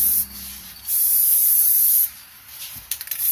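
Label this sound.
spray can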